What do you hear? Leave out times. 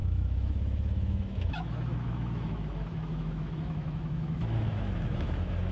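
Engines of classic cars running at low speed as the cars drive slowly past one after another.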